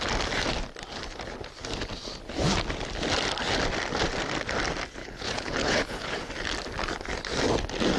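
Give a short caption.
EM-treated straw being stuffed into a plastic-lined sack and tamped down with a stick: continuous rustling and crinkling of straw and plastic, broken by irregular dull knocks.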